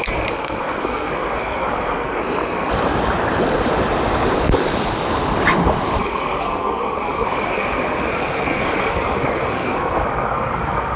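Steady wind and water noise on an open lake, broken by two sharp clicks: one just after the start and a louder one about four and a half seconds in.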